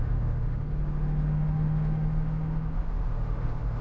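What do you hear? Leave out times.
Car driving at highway speed: a steady low engine drone under road and wind noise.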